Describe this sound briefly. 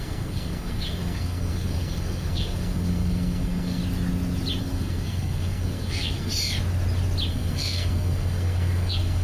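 Birds chirping: many short, high calls scattered irregularly, each sliding down in pitch.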